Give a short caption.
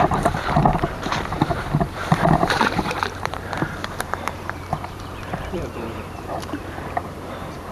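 Irregular rustling and knocks from an angler moving on a grassy bank and handling a landing net while playing a hooked carp.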